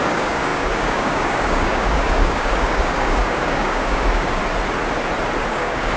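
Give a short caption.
Small waves breaking and washing up a flat sandy beach.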